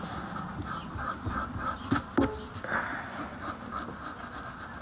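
Graphite pencil scratching faintly on paper as it shades and sketches. Two sharp knocks come about two seconds in, the second louder.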